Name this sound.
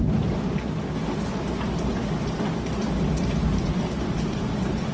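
thunderstorm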